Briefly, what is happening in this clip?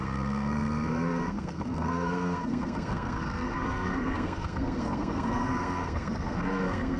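Several small 50cc dirt-bike engines revving up and down over and over as they race, their pitches rising and falling and overlapping, over a steady low engine drone.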